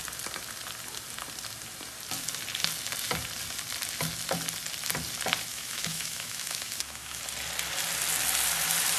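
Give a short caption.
Food frying in hot oil in a nonstick frying pan, starting with a few faint ticks.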